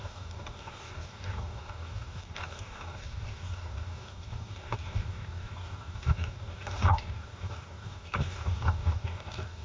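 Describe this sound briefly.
Kayak moving through choppy water: small waves slapping and splashing against the hull over a steady low rumble.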